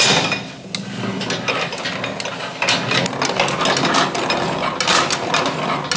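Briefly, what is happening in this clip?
Antique hand-powered washing machine worked back and forth by its wooden lever. Its cast-iron gearing and flywheel clatter in a rapid run of clicks and clanks, with a heavier knock now and then.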